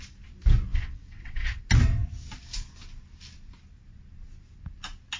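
Hamilton Beach blender's plastic jar being set onto its base and its lid pressed on: a series of knocks and thumps, the loudest about two seconds in. A few light clicks follow near the end as buttons on the control panel are pressed, before the motor starts.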